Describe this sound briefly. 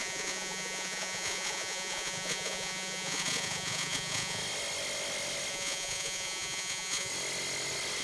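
Reciprocating saw fitted with a Milwaukee Torch Nitrus carbide metal-cutting blade sawing through rectangular steel tubing.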